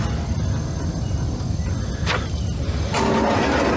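A single light knock, then near the end a metal water pan being slid out from the bottom of a small Masterbuilt electric smoker, a rasping metal-on-metal scrape.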